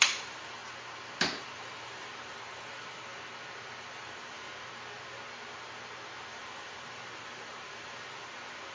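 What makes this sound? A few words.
room tone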